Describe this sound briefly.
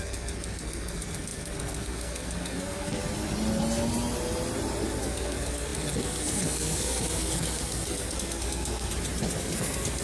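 A Class 56 diesel locomotive's V16 engine running steadily with a low hum.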